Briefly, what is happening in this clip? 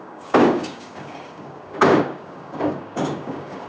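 A steel motorcycle swing arm being handled and set down on a wooden workbench: a run of about eight separate knocks and clunks.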